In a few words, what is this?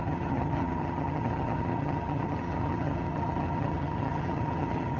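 boat engine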